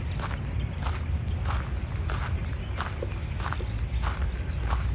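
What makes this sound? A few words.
footsteps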